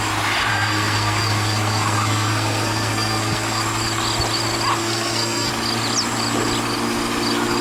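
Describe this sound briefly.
Outdoor pond ambience.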